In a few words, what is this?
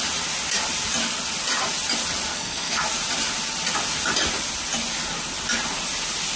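frying vegetables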